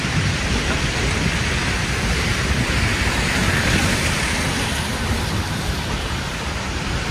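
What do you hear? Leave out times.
Steady rushing hiss of a city street in a wet snowstorm, with a low rumble underneath: tyres on slushy pavement and falling wet snow. It swells and eases a little as vehicles pass.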